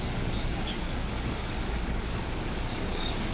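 Heavy rain and wind buffeting the phone's microphone: a steady, loud rushing noise with a low rumble underneath.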